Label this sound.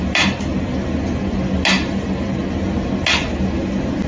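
metronome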